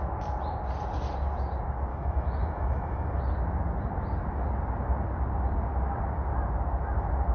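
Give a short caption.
Flat-band slingshot shots.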